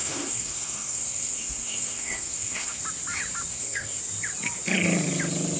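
A small puppy whimpering, with a run of short high squeaks in the second half and a louder, lower cry about four and a half seconds in, over a steady high insect drone.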